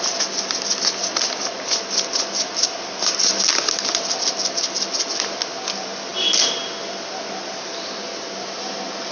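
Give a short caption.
Raw chicken being worked by hand in a soy-sauce marinade in a glass bowl: a fast, uneven run of wet clicks and squelches.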